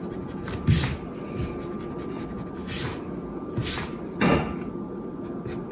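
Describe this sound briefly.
Wooden pencil sketching lightly on paper: faint scratching strokes.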